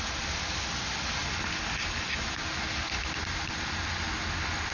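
Steady low outdoor background rumble with a few faint, short high chirps scattered through it.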